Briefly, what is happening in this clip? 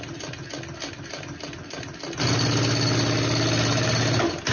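Consew 2206RB-14-7-DD direct-drive walking-foot lockstitch sewing machine stitching through thick, layered fabric.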